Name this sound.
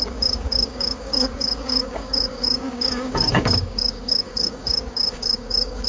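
cricket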